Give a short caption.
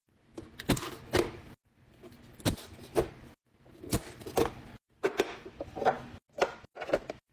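Packaged snacks being unpacked and set into clear plastic organiser bins: a run of sharp plastic clicks, taps and knocks.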